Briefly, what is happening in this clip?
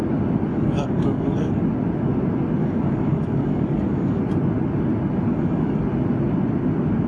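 Steady cabin noise of a Boeing 737 MAX 8 at cruise: the low rumble of its engines and the airflow, heard from a window seat inside the cabin.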